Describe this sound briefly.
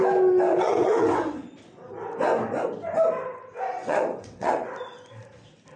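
Dogs in a shelter kennel block barking over and over in a dense, irregular chorus.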